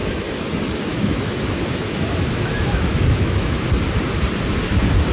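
A large waterfall pouring: a steady rush of water noise with a deep, uneven rumble underneath.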